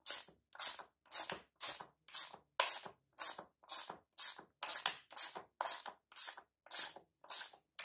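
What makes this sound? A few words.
ratchet wrench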